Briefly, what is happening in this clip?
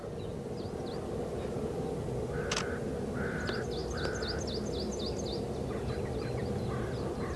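Distant Airbus A400M Atlas turboprops droning steadily, slowly growing louder, with crows cawing and small birds trilling over it.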